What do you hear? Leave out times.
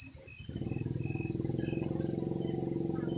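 Steady high-pitched insect chirring, like crickets, throughout.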